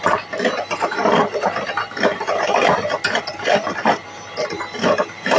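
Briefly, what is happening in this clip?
Electric hand mixer running, its wire beaters whipping cream with dry milk powder in a glass bowl: a steady whine with a rapid rattle.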